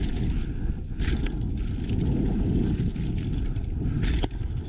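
Mountain bike rolling fast down a dirt trail: a steady rumble of tyres on the ground and wind buffeting the action camera's microphone, with two brief clatters from the bike, about a second in and again near the end.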